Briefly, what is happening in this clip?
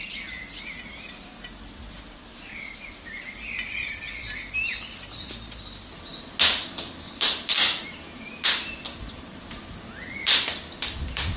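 Small birds chirping in short repeated phrases in the background, with a few sharp knocks.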